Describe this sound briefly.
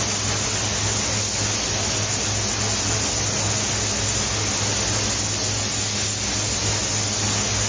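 Gravity-feed compressed-air spray gun hissing steadily as it sprays clear coat, over a steady low hum.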